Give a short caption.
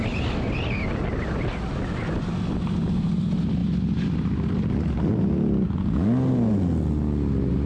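Motorcycle engine running at speed, its pitch dipping and rising with throttle and gear changes.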